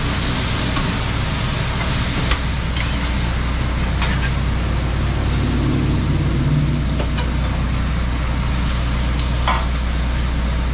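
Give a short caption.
Shrimp sizzling on a hot flat-top hibachi griddle.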